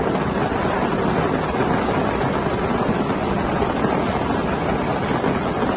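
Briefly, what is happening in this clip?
Gale-force wind and heavy rain: a steady, even rush with no separate sounds standing out.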